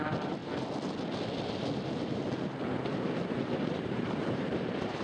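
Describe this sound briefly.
Extra 300 aerobatic plane's piston engine and propeller droning past.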